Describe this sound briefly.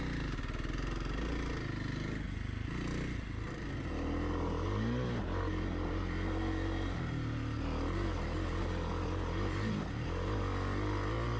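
Kawasaki KLX300R dirt bike's single-cylinder four-stroke engine running, its revs rising and falling again and again under the throttle.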